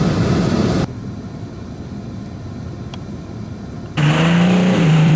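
Pickup truck engine and road noise heard from inside the cab on a snowy road, cut off after about a second by a quieter outdoor hush. About three and a half seconds in, a pickup's engine comes in loud and holds a steady pitch as it works up through the snow, dipping slightly in pitch at the very end.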